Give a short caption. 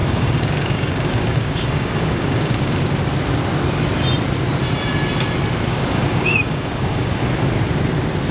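Dense motorbike and scooter traffic heard while riding among it: a steady drone of many small engines, with short horn toots scattered throughout.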